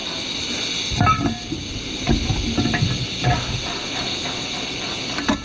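Metal pots and cups of a US military M-1942 nested cook set clinking and knocking as they are fitted together by hand. There are about five knocks, the loudest about a second in, some with a short metallic ring. A steady high insect drone sounds throughout.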